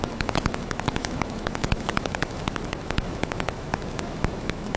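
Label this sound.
static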